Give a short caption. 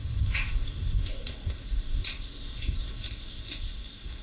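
Light clicks and taps from fish being laid and pressed into flour in a metal tray, over a steady low rumble of wind on the microphone.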